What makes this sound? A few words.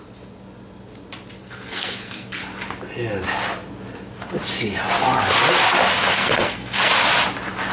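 handling noise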